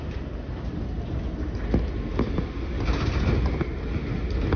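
New York City Subway train running on elevated track, heard from inside the car. There is a steady low rumble, with irregular clicks as the wheels cross rail joints.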